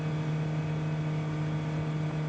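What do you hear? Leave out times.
Motorboat engine running at a steady cruising speed, an even, unchanging hum with one strong low tone and several higher ones above it.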